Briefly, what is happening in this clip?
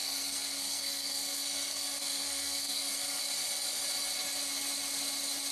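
DG180 high-speed herb pulverizer running at its single full speed, a steady motor hum with a high whine over it, grinding a batch to powder.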